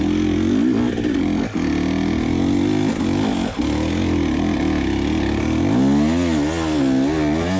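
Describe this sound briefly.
Husqvarna TE300 single-cylinder two-stroke dirt bike engine holding a steady pitch.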